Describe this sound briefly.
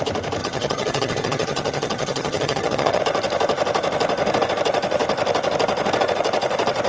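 Brother SE600 embroidery machine stitching at speed, a fast, even needle rattle with the whir of the embroidery arm moving the hoop.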